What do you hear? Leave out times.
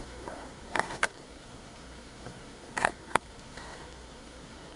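Handling noise from a handheld camera: irregular soft clicks and scrapes over a steady hiss.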